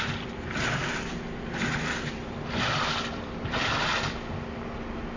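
Sharp top-loading automatic washing machine running its wash cycle: five swishes of water about a second apart as the wash agitates back and forth, over a steady motor hum. The swishes stop near the end, leaving the hum.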